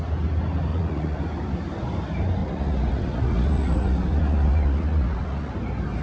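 Low steady rumble of road traffic and idling engines on a city street, beside a line of waiting taxis. The rumble swells from about two and a half seconds in and eases after about six.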